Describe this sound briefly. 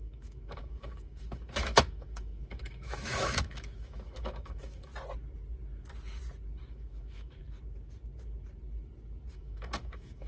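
Paper trimmer's sliding blade cutting strips of paper.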